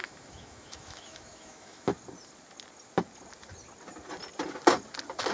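A few faint, sharp clicks from a tranquilizer dart rifle being handled and readied at its breech, spread over a few seconds, with soft rustling between them.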